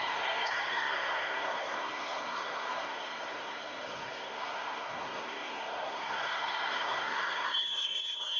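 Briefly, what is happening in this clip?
Indoor volleyball match in an echoing hall.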